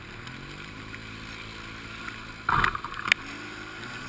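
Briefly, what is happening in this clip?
Quad bike (ATV) engine running and revving as it rides a muddy trail.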